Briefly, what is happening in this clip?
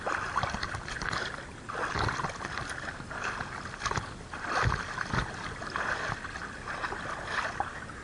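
Small lake waves sloshing and lapping against a waterproof action camera held at the water's surface.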